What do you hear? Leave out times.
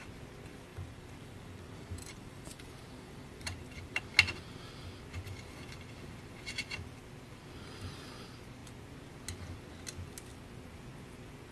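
Scattered faint clicks and taps of small cap screws and a hex key being handled against an aluminium carriage plate, with a couple of sharper metallic ticks among them.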